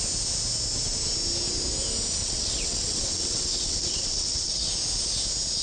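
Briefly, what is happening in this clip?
Steady high trilling of an insect chorus over low outdoor background noise.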